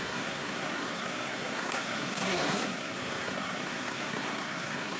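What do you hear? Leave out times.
Kubota L5018 tractor's diesel engine running steadily as the tractor moves slowly forward.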